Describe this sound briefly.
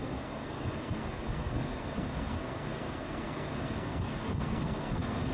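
A CrossCountry Class 170 Turbostar diesel multiple unit pulls into the platform, its diesel engine growing steadily louder as it nears, with the wheels clicking on the rails.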